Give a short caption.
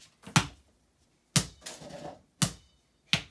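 Basketballs bouncing on a basement floor mat.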